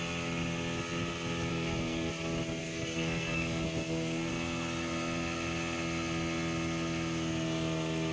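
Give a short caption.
Towing speedboat's engine running steadily at speed over a constant rushing hiss of wake and wind.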